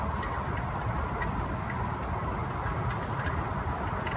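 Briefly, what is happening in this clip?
Wet snow falling, pattering on leaves and wet pavement as scattered soft ticks over a steady low rumble.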